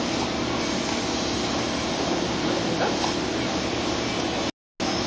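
Steady machinery noise in a factory room, a dense hum with hiss. It cuts out completely for a split second about four and a half seconds in.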